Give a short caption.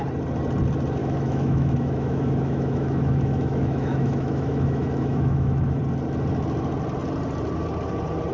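Light helicopter's engine and rotor running steadily in cruise flight, heard from inside the cabin as a loud continuous drone with several steady tones in it.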